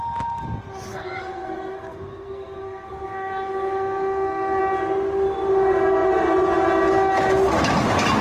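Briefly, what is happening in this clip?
WAP-4E electric locomotive's horn sounding on the approach: a brief higher two-note toot.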